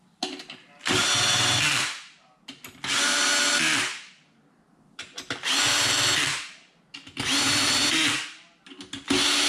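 Ryobi cordless drill-driver running in the screws that join the crankcase halves: five short runs of steady motor whine, each about a second long, one after another. Small clicks of the bit seating on each screw come between them.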